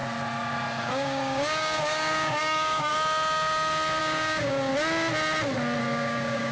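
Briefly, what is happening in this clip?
Toyota Formula One car's V8 engine revved while standing still. Its pitch steps up and down, holding steady at several rev levels between quick blips.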